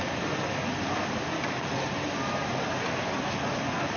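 Steady low street rumble, like idling vehicles or traffic, with faint indistinct voices in the background.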